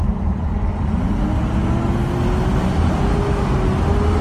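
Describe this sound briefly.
Ford F-350's 6.0 Power Stroke V8 diesel heard from inside the cab while driving. Over its low running sound is a whine whose pitch slowly rises and falls with engine speed.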